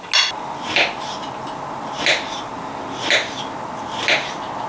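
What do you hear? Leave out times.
Kitchen knife slicing a banana on a wooden cutting board.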